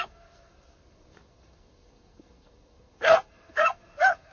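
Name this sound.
dog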